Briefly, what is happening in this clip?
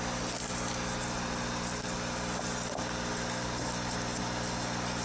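Scattered light clicks and scrapes of a hand tool and gloved fingers on a fitting in a Suzuki Ignis transmission case, over a steady low hum.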